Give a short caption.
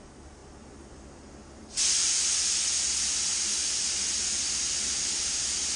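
Compressed air blowing from a hand-held air-line nozzle or spray gun: a few short blasts.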